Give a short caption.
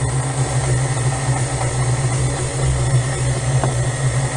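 Electric stand mixer switched on and running steadily, its flat beater creaming a butter, sugar and egg-yolk cake batter; the motor hum starts abruptly and holds an even pitch.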